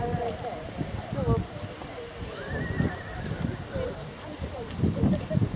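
Hoofbeats of a horse trotting on grass, with indistinct voices in the background and one high call that rises and falls about two and a half seconds in.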